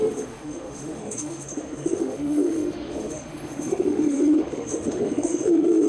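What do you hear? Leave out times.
A flock of Iranian fancy pigeons cooing, many low coos overlapping without a break and rising and falling in loudness.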